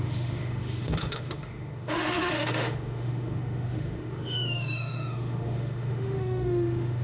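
A kitten's high, thin mew, falling in pitch, about four and a half seconds in, after a sharp knock and a short, rough sound near the start, over a steady low hum.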